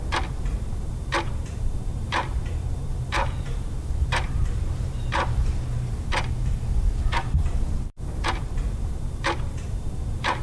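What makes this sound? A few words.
clock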